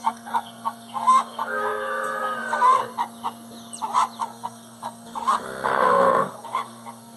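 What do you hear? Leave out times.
Cattle bellowing.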